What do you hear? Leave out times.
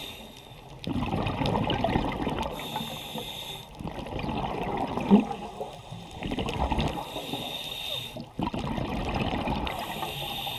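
A scuba diver breathing through a regulator, recorded underwater.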